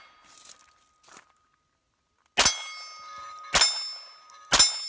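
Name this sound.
pistol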